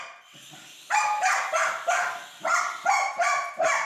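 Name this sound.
dog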